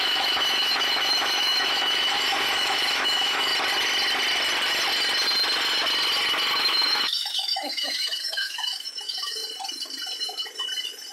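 Pneumatic jackhammer running continuously, breaking up sidewalk concrete, then cutting off suddenly about seven and a half seconds in. After it come scattered faint short clinks and tones.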